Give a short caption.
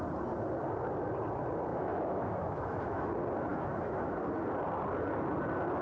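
Jet airliner's engines on a low approach.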